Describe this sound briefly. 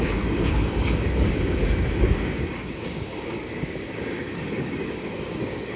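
A long freight train of tank cars rolling past close by: steady rumble of steel wheels on the rails with scattered clicks over the joints.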